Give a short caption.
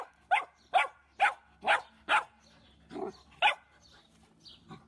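A puppy play-barking at another puppy.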